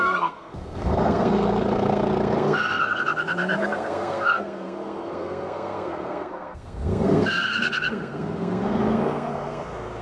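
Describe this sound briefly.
Chevrolet Corvette C8 Stingray's LT2 V8 revving hard under acceleration in several short clips cut together, its pitch climbing through the gears, with tyres squealing in a few of the launches.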